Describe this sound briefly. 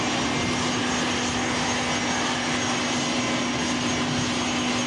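Embraer Praetor 600 business jet's twin Honeywell HTF7500E turbofans running steadily at idle on the ground. It is a constant, even engine noise with a steady low hum held throughout.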